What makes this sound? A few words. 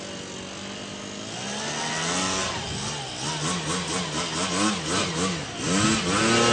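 leaf blower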